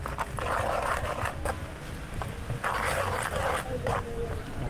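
Metal spatula scraping and stirring garlic, onion and chili in melted butter in a metal wok, in two spells of a second or so each.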